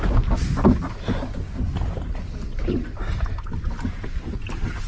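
Water sloshing against a small boat's hull over a low rumble, with faint scattered clicks and one sharp knock a little under a second in.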